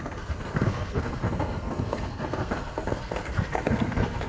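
Distant fireworks display: a dense, continuous run of low booms and crackling bangs.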